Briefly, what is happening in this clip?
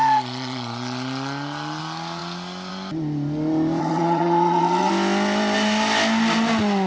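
Rally car engines at full throttle: a Citroën Saxo revving hard as it pulls away, pitch climbing with brief dips at the gear changes.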